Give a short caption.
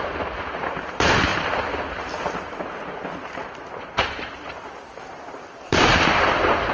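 Daytime fireworks: aerial shells bursting high overhead with sharp bangs.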